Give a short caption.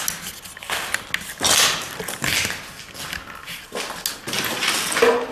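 Footsteps on a floor littered with plaster debris and grit: irregular scuffs and scrapes, with a few sharp clicks of small bits underfoot.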